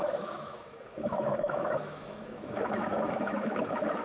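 Underwater bubbling and gurgling in bursts: a short one about a second in and a longer one near three seconds in.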